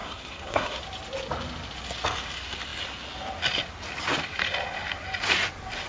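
A wooden board being shifted and laid on gritty dirt ground, giving a run of irregular short scrapes and light knocks.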